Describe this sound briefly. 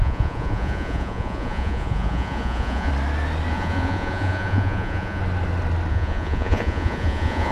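Kawasaki Ninja ZX-10R's inline-four engine running in traffic.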